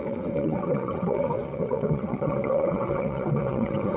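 Underwater sound picked up through a camera's waterproof housing: a steady rumbling crackle of a scuba diver's exhaled bubbles and the water around the camera. A brief high hiss comes about one and a half seconds in.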